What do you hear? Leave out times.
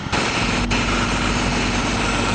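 A small rotary grinder with an abrasive stone grinding a steel bread-cutter blade, rough and uneven.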